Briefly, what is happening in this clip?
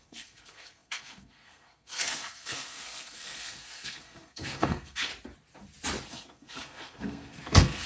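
Kitchen clatter: scattered sharp knocks and bangs of things being handled and set down.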